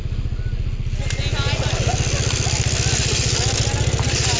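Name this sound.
motorcycle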